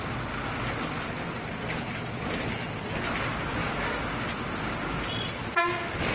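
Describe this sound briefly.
Steady engine and road noise from inside a moving town bus, broken by several short horn toots.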